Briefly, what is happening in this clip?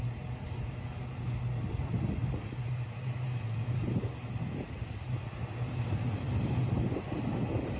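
Welded rail train's loaded rail-carrying cars rolling past, steel wheels running on the track with a steady low hum and occasional rattles.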